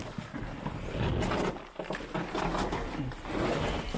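Irregular scuffing, rustling and small knocks from people moving about with a handheld camera in a small enclosed brick space.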